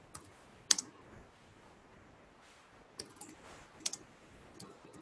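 Computer keyboard keystrokes, sparse and quiet, with a sharper click about half a second in and small runs of taps in the middle.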